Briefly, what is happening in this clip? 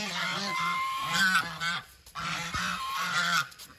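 A flock of domestic geese honking.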